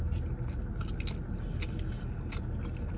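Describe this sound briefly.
A person chewing and biting food close to the microphone, with irregular wet mouth clicks and small crunches. A steady low rumble of a car interior runs underneath.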